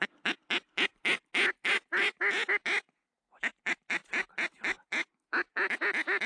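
Mouth-blown mallard duck call sounded in long runs of loud quacks, about four a second, in three sequences separated by short pauses, calling to passing mallards.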